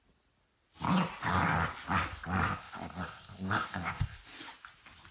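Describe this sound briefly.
Dogs growling in play while they wrestle and mouth each other.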